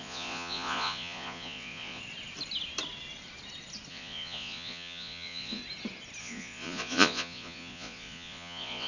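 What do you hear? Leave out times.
Small birds chirping and twittering continuously, with a few sharp knocks.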